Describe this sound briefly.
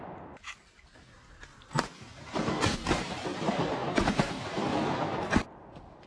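Wood ducks give a short squeal as they flush.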